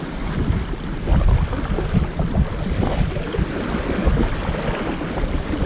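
Water lapping and splashing, with wind rumbling on the microphone.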